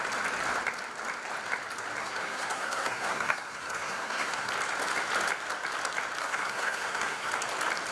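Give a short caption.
Audience applauding: a few scattered claps.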